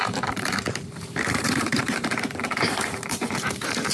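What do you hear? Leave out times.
Hands handling a motorcycle's wiring harness and hoses: irregular rustling and crinkling of cables, with a few sharp clicks.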